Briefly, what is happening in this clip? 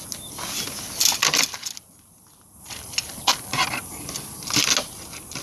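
Irregular clicks, rattles and knocks of a clear plastic jar and a metal snake hook being handled on gravelly ground as a cobra is tipped out.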